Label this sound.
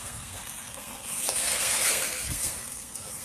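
sea water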